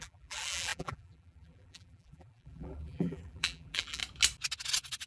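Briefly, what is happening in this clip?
An old, rusty steel mortise lock being handled and worked.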